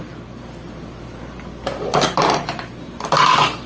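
Light clicks and knocks of kitchen items being handled on a table, starting about halfway through, with a louder knock near the end.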